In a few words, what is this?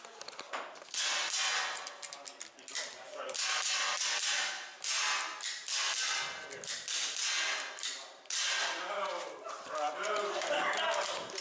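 gel blaster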